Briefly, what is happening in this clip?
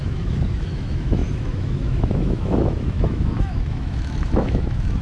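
Busy city street ambience: a steady low rumble of motorbike and car traffic.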